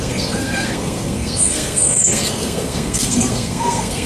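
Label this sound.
bird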